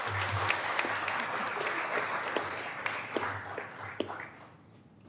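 Audience applauding, dying away about four seconds in.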